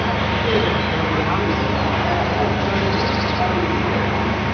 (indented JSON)
{
  "title": "L'Aquila, San Bernardino - 2017-05-29 03-S.Bernardino",
  "date": "2017-05-29 13:15:00",
  "latitude": "42.35",
  "longitude": "13.40",
  "altitude": "720",
  "timezone": "Europe/Rome"
}